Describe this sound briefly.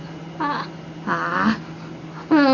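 A young boy's wordless vocalisations.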